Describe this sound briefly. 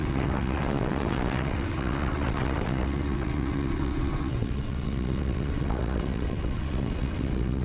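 Motorcycle engine running under way, its pitch shifting up and down with the throttle, over steady wind and road noise.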